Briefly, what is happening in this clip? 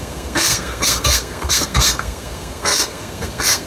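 Alcohol-based felt-tip marker stroking on paper.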